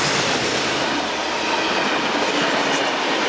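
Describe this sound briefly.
Passenger carriages of a steam-hauled train rolling past close by, their wheels clattering over the rail joints.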